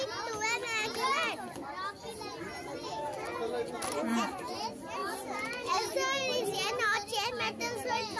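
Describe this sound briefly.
Children talking throughout, several young voices overlapping in a busy chatter.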